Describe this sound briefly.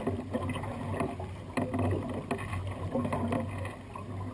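Water lapping and splashing against the hull of a sea kayak under way in light chop, rising and falling unevenly.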